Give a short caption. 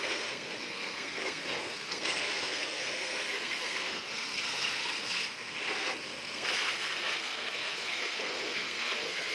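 Water jet from a hose spray nozzle hissing steadily as it hits a Honda motorbike's body and front wheel.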